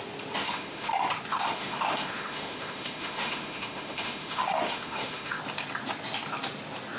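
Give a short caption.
Dog crunching and chewing dry kibble off a tile floor: irregular crunches.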